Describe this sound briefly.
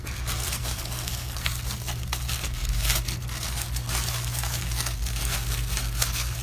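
Clear plastic bag crinkling as it is handled and rummaged through, with irregular rustles and small clicks of paper scraps inside.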